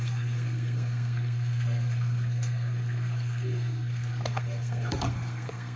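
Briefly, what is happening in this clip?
Consul Super Cargo CWL10A top-loading washing machine draining its soapy wash water: the drain pump hums steadily under the sound of running water.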